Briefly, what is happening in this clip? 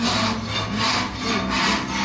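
Coffee-roasting machinery at work, a rhythmic scraping rasp that repeats over and over.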